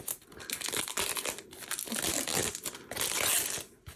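Crinkly plastic packaging of a diamond painting kit being handled and opened: a run of irregular crackles and rustles.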